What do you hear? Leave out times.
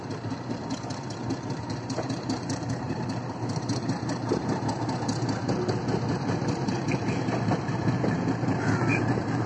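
Indian Railways passenger train rolling slowly through a yard, heard from on board.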